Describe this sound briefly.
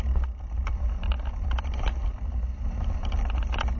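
Wind rumbling steadily across an action camera's microphone on a fast mountain-bike descent of a dirt trail, with frequent rattles and knocks from the bike jolting over rough ground.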